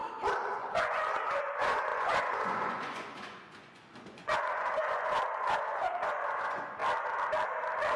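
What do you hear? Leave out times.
Dogs barking and yipping at play in a near-continuous din.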